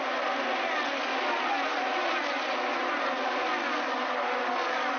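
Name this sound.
race car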